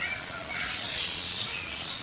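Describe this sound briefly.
Several birds chirping and calling in short rising and falling notes, over a steady high-pitched drone of insects.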